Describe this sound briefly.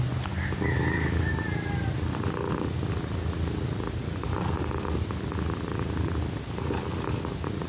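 A young cat purring loudly and steadily, close to the microphone, with occasional soft rustling of fur and bedding.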